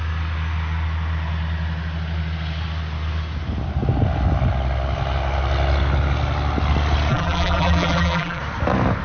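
Semi truck diesel engine running steadily as the truck drives along a road. About three and a half seconds in, the sound changes to a second semi, a long-nose tractor pulling an empty log trailer, passing closer and louder. A sharp click comes near the end.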